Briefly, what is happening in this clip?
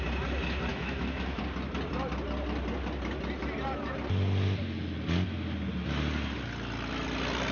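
1925 Hispano-Suiza H6C's big straight-six engine running as the car drives off.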